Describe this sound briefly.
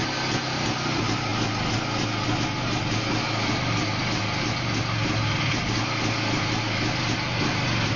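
Izh Planeta-2 motorcycle's single-cylinder two-stroke engine running steadily just after a cold start at about −10 °C, with an even, rapid exhaust beat.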